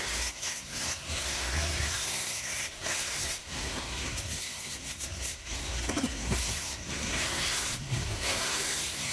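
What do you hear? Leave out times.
Steady workshop background noise with a run of sharp clicks and knocks from hand tools at a metal bench, including a cordless drill and a hand riveter.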